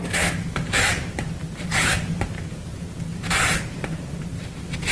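Orange peel rasped across a handheld fine grater: about five faint, short scratchy strokes, irregularly spaced.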